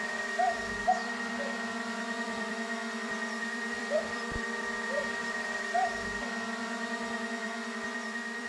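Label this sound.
motor hum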